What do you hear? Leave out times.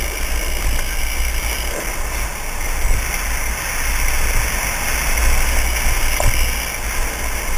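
Mountain bike rolling fast down a dirt singletrack, heard through a helmet camera. Wind rumbles unevenly on the microphone over the rattle of tyres and bike, with a few sharp clicks, the clearest late on.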